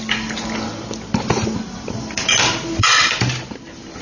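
Light clinks and scrapes of cutlery and hands on a plate, with one short loud burst of noise about three seconds in.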